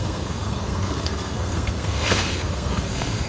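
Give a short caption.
Steady rushing background noise.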